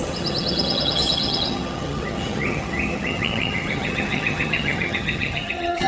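Songbirds singing over steady outdoor background noise. It starts with a short high rising call, then a fast high trill lasting about a second, then from a different pitch a longer series of repeated rising chirps running for several seconds.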